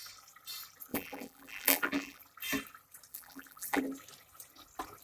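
Thick chicken handi gravy simmering in an aluminium handi pot on the gas flame, with an irregular wet pop or plop about once a second.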